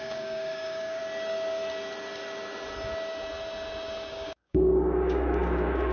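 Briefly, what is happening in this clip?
Shark upright vacuum cleaner running steadily over an area rug, a motor hum with a high whine.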